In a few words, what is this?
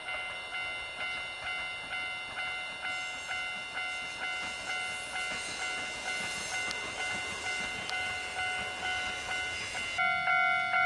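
level crossing bell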